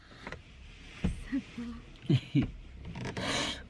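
Rubbing and rustling handling noise, loudest near the end, with a few short murmured vocal sounds about halfway through.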